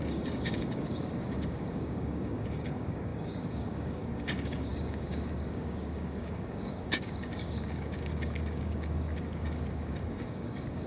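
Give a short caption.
A cat crunching dry kibble, small irregular crunches, with three sharp clicks, over a steady low background hum.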